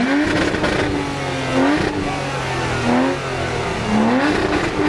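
Aston Martin sports car engine revving as the car crawls past: a sharp rise in pitch at the start, then a steady hold broken by three short throttle blips, each a quick rise in pitch.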